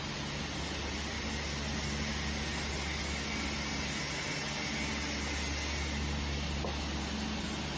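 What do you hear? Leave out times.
Automatic soft-close hinge assembly machinery running on a factory floor.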